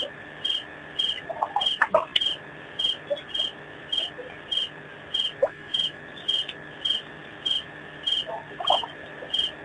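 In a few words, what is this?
cricket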